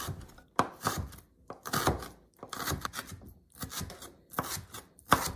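Global chef's knife chopping kimchi on a wooden cutting board: a string of uneven knocks, roughly two a second.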